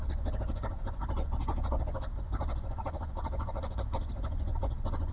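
Yamaha Jupiter MX King's single-cylinder four-stroke engine idling steadily with a fast, even beat. It is running smoothly and stably with its valve clearances freshly adjusted.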